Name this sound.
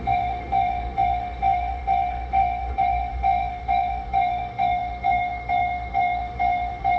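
train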